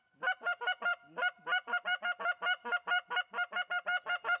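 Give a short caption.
Molt Gear EX3 X Series goose call blown by mouth, sounding like a Canada goose.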